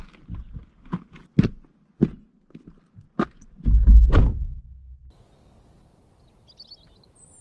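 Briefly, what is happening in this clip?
Knocks and clatter of someone climbing out of a small hatchback.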